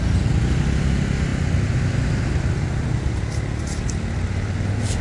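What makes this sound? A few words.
engine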